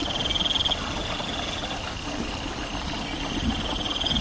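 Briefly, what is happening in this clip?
Night chorus of insects and frogs.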